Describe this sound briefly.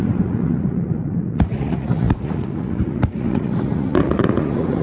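Aerial fireworks bursting: a series of sharp bangs over a continuous low rumble of echoing booms.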